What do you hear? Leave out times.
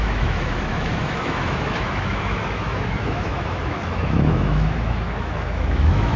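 Muffled thuds of distant fireworks over a steady outdoor rumble.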